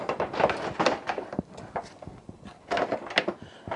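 Plastic front bumper cover of a Cadillac CTS being wiggled and pulled loose: an irregular run of small plastic clicks and knocks with scraping in between, a little busier about three seconds in.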